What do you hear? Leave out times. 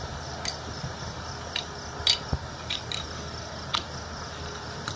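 Hoof nippers clipping a horse's hind hoof wall during a trim.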